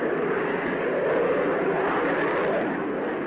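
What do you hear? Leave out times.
Jet aircraft engines in flight.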